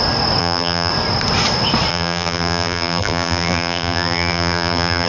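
Outdoor ambience: an insect's steady, high-pitched trill, with a few faint rising chirps and a single sharp click about three seconds in.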